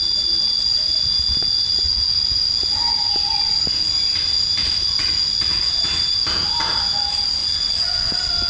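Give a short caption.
Garden ambience.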